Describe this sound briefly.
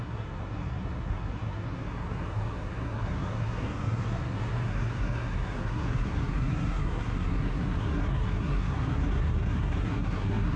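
Street traffic: car engines running and tyres on the road, with no one speaking.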